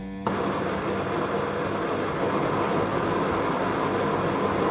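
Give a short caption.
Siemens EQ900 fully automatic coffee machine grinding beans for an espresso at its finest grind setting. After a brief faint hum.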